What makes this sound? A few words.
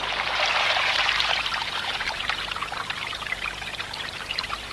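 water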